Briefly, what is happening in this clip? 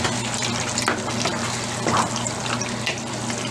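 A wooden spoon stirring thick chili in a nonstick pot over a steady sizzling hiss from the simmering pot.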